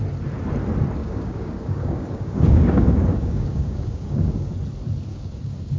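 Thunder rolling over steady rain. The rumble swells to its loudest about three seconds in, then fades back into the rain.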